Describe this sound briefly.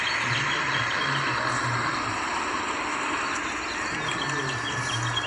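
Steady outdoor ambience of insects chirring, with faint bird chirps and an on-and-off low hum underneath.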